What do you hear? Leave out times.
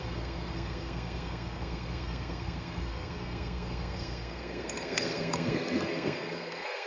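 A steady low hum.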